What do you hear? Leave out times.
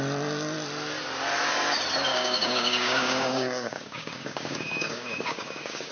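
Ford Fiesta rally car accelerating hard.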